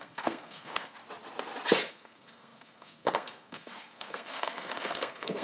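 Packaging being handled: polystyrene foam and plastic wrap rustling, crinkling and scraping in short bursts, with a few sharper knocks, the loudest about one and a half seconds in, as parts are lifted out of the box.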